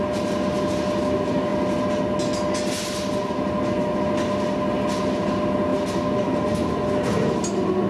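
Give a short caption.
Simco CSC-5160N CNC spring coiler running as it feeds and bends wire into a spiral spring: a steady machine whine with scattered mechanical clicks.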